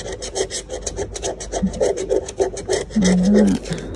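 Scratch-off lottery ticket being scratched, the latex coating scraped off in rapid short strokes, about seven a second, slowing near the end. A single sharp tap closes it.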